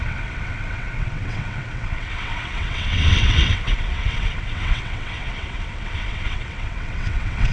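Wind buffeting an action camera's microphone on an exposed ridge: a steady low rumble with a thin hiss over it, swelling louder for about a second around three seconds in.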